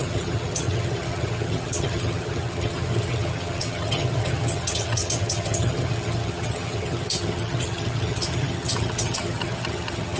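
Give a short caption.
Thin stream of water from a bathroom mixer tap running into a ceramic washbasin, with irregular small splashes and drips over a steady low hum.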